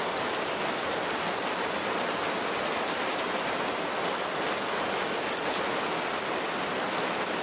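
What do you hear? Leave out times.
Steady rain falling, an even hiss with scattered individual drop hits.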